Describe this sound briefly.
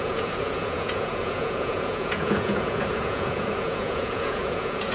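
Curry sauce sizzling steadily in a frying pan over a medium-high gas flame while a spoon stirs and scrapes through it, with an occasional light tap of the spoon on the pan.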